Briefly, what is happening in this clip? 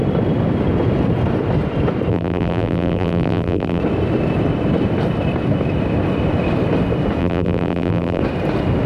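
A diesel-hauled heritage train rumbling along the track, with wheel and rail noise and a thin high squeal that slowly falls in pitch.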